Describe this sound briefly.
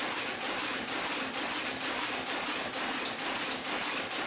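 A metal type-casting machine running, a loud, steady, fast clatter of many small mechanical clicks.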